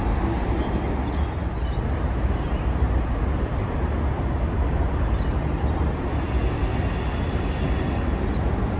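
Sydney Trains Tangara electric train approaching from a distance, a steady low rumble along the tracks. A few bird chirps come and go over it.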